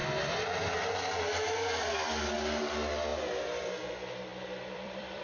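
Nitro funny car's supercharged nitromethane V8 at full throttle down the drag strip. It is a loud engine roar that climbs in pitch for about two seconds, then falls as the car pulls away down the track.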